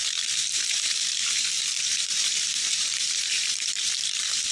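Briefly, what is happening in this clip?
Steady rain falling into a puddle: an even, dense patter of many small drops, mostly high-pitched, with little low sound beneath.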